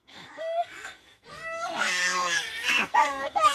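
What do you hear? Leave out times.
Baby crying.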